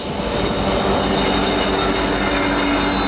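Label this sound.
freight train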